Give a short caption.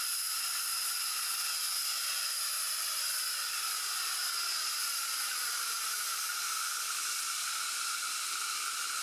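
Kaeser ESD 441 SFC variable-speed oil-injected rotary screw air compressor running loaded at about 11.8 bar: a steady, loud rush of air and machine noise with a high whine.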